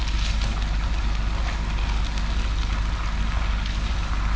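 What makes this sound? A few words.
deep frying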